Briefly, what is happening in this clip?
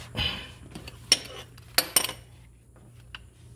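Metal clinks, taps and knocks from hands and a wrench working a traction drive belt onto the pulleys under a John Deere Z920M zero-turn mower. There are a few sharp clicks early.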